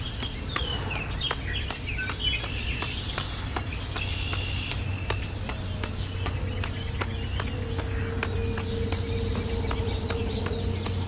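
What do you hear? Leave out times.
Steady high-pitched drone of crickets, with birds chirping now and then and faint light clicks throughout.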